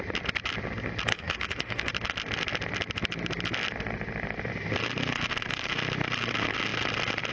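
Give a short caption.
Motorcycle engine running while riding.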